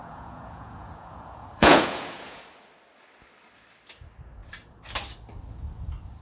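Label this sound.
rifle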